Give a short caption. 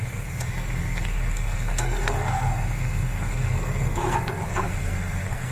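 Bread slices shallow-frying in hot oil in a nonstick pan, sizzling steadily, with a few light clicks of metal tongs as the slices are turned and lifted out.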